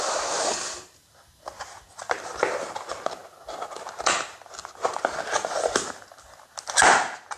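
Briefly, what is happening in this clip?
Cardboard product box being opened and handled by hand: card sliding, scraping and rustling, with a few sharp knocks.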